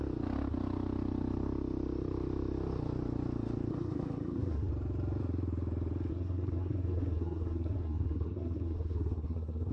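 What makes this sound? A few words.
engine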